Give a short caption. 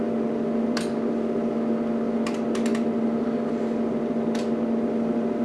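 A steady low hum runs throughout.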